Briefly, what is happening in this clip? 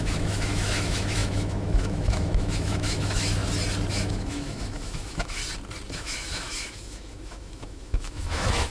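Hands rounding balls of bread dough on a wooden board.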